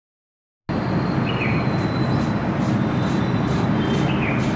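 Outdoor ambience that starts abruptly about half a second in: steady background noise, with insects chirping in a regular pulse about twice a second and a short bird chirp heard twice.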